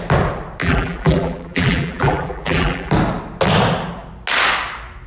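Tap shoes striking a studio floor as two dancers dance dig heels in unison. Each is a ball-of-foot dig followed by a heel drop, heard as paired taps about once a second. The phrase ends with a stamp near the end that rings out the longest.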